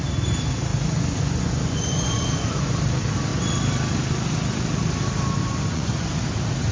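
Steady low rumbling noise, with a few faint short high chirps about a half, two and three and a half seconds in.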